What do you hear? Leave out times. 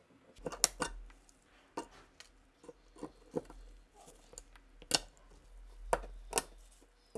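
Rotary tool with a thin cut-off wheel grinding into rusted steel.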